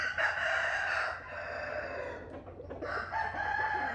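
Rooster crowing: one long, loud crow right at the start, then a second crow beginning about three seconds in.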